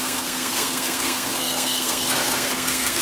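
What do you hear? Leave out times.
Pressure washer running with a steady hum while its jet hisses against a lawn mower's plastic and metal deck.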